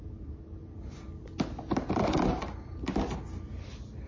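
Plastic clicks and knocks from handling an infant car seat and its harness: a single click, then a clattering cluster about two seconds in, then one sharp click a second later.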